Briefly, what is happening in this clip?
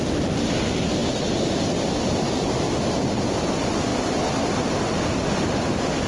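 Ocean surf: waves breaking and whitewater washing up the beach in a steady, continuous rush.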